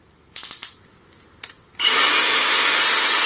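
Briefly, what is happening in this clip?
Aldi Workzone Titanium+ cordless drill being handled with scattered sharp clicks.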